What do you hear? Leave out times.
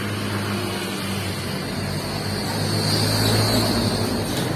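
Street traffic.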